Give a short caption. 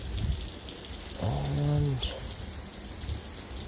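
Water spraying onto a garden bed and soil, a steady hiss with low rumbles on the microphone.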